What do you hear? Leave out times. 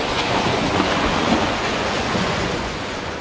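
Small waves washing and splashing against the jetty's rocks, with wind rumbling on the microphone.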